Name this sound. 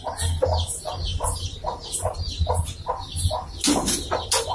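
chicken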